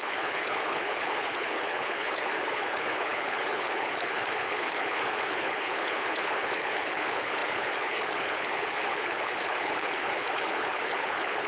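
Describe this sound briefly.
Steady rushing of a river, an even, unbroken flow of water noise, with scattered faint high ticks above it.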